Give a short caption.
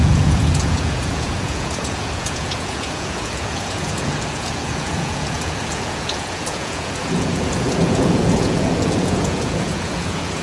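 Heavy rain falling steadily.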